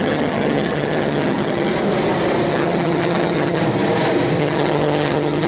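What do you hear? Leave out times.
Airliner on its landing approach passing low overhead.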